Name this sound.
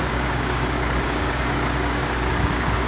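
truck engine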